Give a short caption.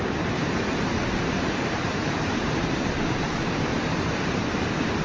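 A low, wide river waterfall rushing steadily, an even wash of white-water noise with no breaks.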